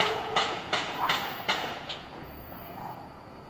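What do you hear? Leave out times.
Pots and pans being banged in a panelaço protest.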